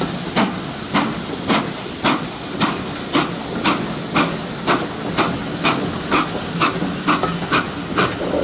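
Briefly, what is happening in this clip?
GWR Hall-class 4-6-0 steam locomotive 'Raveningham Hall' pulling away with its train.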